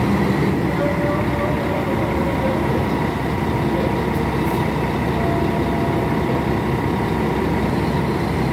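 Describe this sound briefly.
Diesel engine of a double-decker coach running close by.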